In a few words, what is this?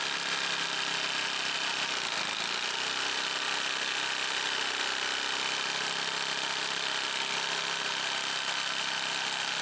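jigsaw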